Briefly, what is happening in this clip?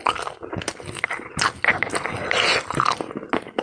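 Close-miked chewing and biting: a person eating pieces of pickled pork trotter held in the hand, with many short crunches at an irregular pace.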